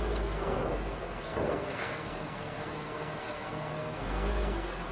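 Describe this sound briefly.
Heavy roll-off truck's diesel engine running while the hydraulic hoist lowers the loaded steel bin from a tilt to level on the bed.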